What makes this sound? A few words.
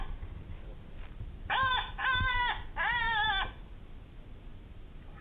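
animal call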